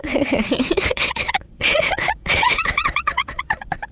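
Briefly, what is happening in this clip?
A girl crying: a held whimper that falls slightly in pitch.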